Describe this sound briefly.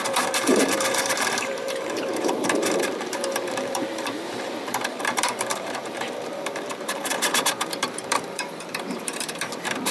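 Hand ratchet clicking in quick bursts of rapid clicks with short pauses between, as nylon lock nuts are run down onto bolts; the nylon insert's drag makes the ratchet necessary.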